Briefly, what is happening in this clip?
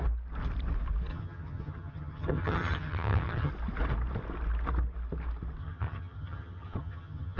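Foaming surf rushing and splashing around a sea kayak's bow as it moves through whitewater among rocks, heard close from the deck. A steady low rumble runs underneath, with frequent sharp splashes.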